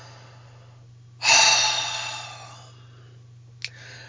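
A woman's long, audible sigh about one and a half seconds in, fading out over a second or so, over a steady low hum.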